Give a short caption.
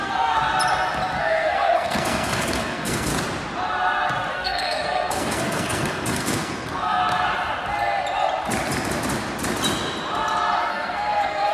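Indoor ultimate frisbee game: players' footfalls and thuds on a wooden sports-hall floor, with players' shouts repeating throughout, all echoing in the large hall.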